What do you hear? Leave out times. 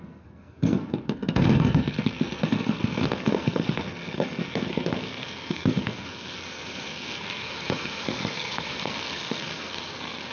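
Aerial fireworks bursting.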